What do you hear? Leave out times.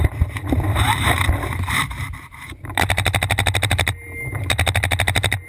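Paintball markers firing in rapid bursts of shots, with shouting voices in the pauses between bursts.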